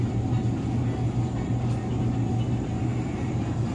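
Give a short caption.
Steady low electrical hum over a rough, uneven rumble, the background of a supermarket aisle lined with refrigerated dairy cases.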